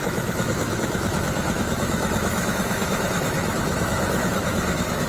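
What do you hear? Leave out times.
Kaman K-MAX helicopter, with intermeshing twin rotors, hovering with a load on a long line: steady rotor chop and engine noise.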